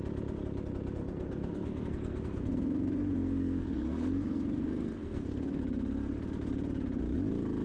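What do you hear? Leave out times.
Dirt bike engine ridden slowly, the throttle opening and closing so the pitch keeps rising and falling.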